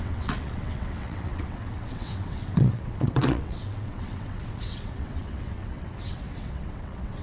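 A couple of dull knocks about two and a half seconds in, as a long pole is leaned into a plastic bin. A bird gives short, high chirps every second or so over a low, steady rumble of distant traffic.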